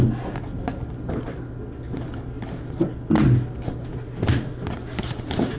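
Baseball trading cards being flipped through in the hands, each card slid from the front to the back of the stack. About half a dozen sharp flicks and snaps come at uneven intervals, the loudest about three seconds in.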